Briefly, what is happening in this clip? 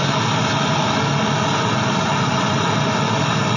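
Gas brazing torch burning with a steady, loud rushing noise while it heats a copper refrigerant line joint at a fridge compressor for brazing.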